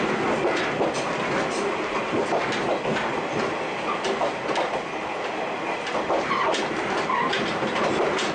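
Steel gangway plates between two coupled KiHa 28 and KiHa 52 diesel railcars clanking and rattling as the train runs, with frequent irregular sharp knocks over a steady roar of wheels on rails.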